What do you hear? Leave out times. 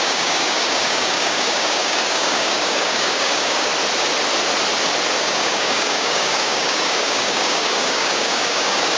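Waterfall and whitewater rushing over a weir and rock ledges: a loud, steady, unbroken water noise.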